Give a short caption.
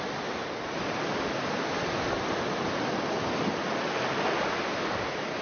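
Low surf washing onto a sandy beach: a steady, even rush of breaking water.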